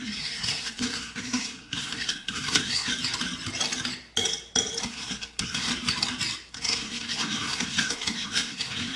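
Danish dough whisk beating eggs and sugar in a ceramic bowl, its wire head scraping and clinking against the bowl in quick, continuous strokes, with a few brief pauses.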